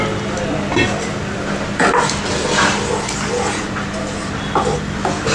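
Wooden spoon stirring simmering curry in a pan, knocking and scraping against the pan a few times.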